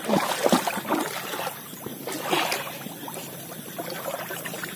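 Shallow running water trickling and sloshing, with irregular small splashes and knocks close by.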